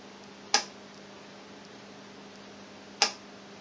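Two sharp clicks about two and a half seconds apart: the rotary selector switch of a capacitor checker being stepped up to the next test voltage during a capacitor leakage test. A faint steady low hum runs underneath.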